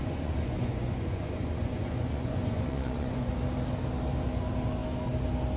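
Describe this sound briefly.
Steady, loud low rumble of the car ferry's engines heard from the open vehicle deck, with a faint steady hum on top.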